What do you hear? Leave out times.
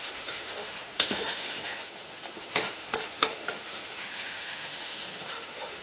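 Potato-and-pea masala sizzling in a metal kadai, a steady hiss broken now and then by sharp clinks and scrapes of a spoon stirring it against the pot, which keeps the masala from sticking to the bottom.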